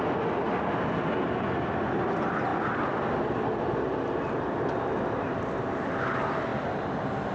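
Boeing 737-800 airliner's CFM56 jet engines running as it passes low over the runway, touches down and rolls out: a steady rush of jet noise that eases slightly.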